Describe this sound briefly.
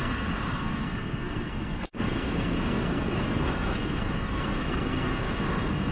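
Motorcycle engine running at road speed under heavy wind rush on the rider's helmet microphone.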